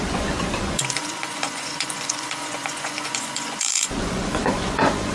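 A metal spoon clinking against a glass mixing bowl while stirring dry almond flour: scattered light clicks, a quick run of clicks about three and a half seconds in, then two sharper knocks near the end.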